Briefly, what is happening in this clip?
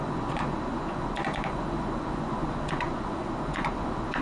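Keys being typed slowly on a TRS-80 Model III keyboard, one letter at a time: uneven, spaced-out key clicks, several coming in quick clusters, over a steady low hum.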